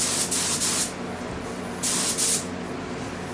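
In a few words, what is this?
spray gun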